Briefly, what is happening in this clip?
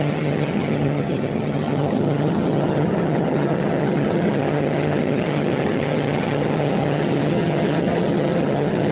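Ocean waves washing in.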